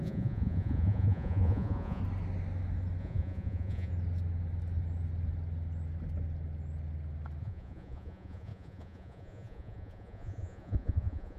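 A motor vehicle's engine close by at first, then fading steadily into the distance over about ten seconds as it moves away.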